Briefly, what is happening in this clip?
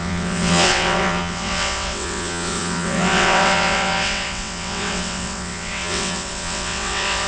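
OMPHOBBY M2 mini 3D RC helicopter's direct-drive brushless motors and rotors whining at a steady pitch, with quick dips and rises in pitch as the throttle changes, a few times.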